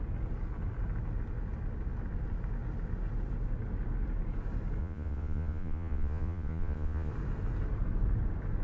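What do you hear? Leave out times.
A car driving on a road: a steady low rumble of tyre, road and engine noise.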